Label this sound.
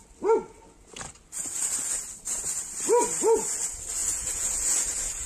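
animal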